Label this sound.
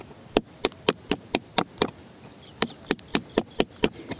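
digging bar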